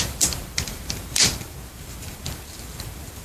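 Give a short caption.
LEGO plastic pieces being handled and pressed together.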